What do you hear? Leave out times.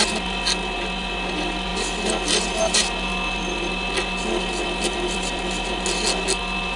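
Small lathe running with a steady motor whine and hum while a carbide turning tool cuts an acrylic pen blank spinning on a mandrel, with irregular scraping and ticking as the tool bites and shavings come off.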